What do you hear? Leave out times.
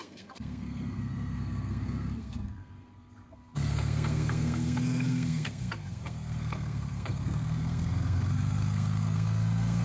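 Car engine running and being revved up and down.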